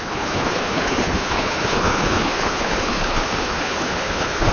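Steady rushing wash of ocean surf breaking on the beach, with a deep rumble of wind on the microphone building near the end.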